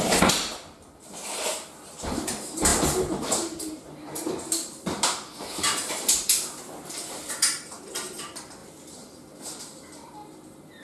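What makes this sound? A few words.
power screwdriver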